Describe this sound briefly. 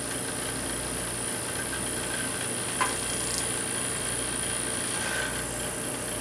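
Vacuum pump running steadily.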